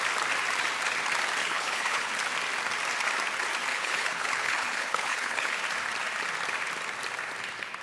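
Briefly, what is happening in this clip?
Audience applauding.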